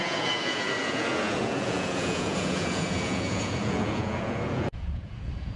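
Twin-engine jet airliner passing low overhead in a climb: a loud jet roar with a whine that slowly falls in pitch as it goes by. The sound cuts off abruptly near the end, leaving only a quieter low rumble.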